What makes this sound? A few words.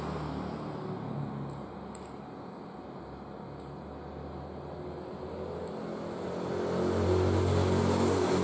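motor vehicle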